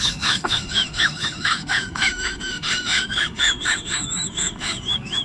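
A small animal's rapid, high-pitched chirping calls, about five a second, with a wavering trill that comes to the fore in the second half.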